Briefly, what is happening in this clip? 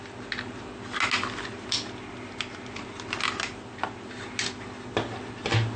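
Irregular plastic clicks and clacks as the hard plastic case of an Ltl Acorn 5210 trail camera is opened and handled.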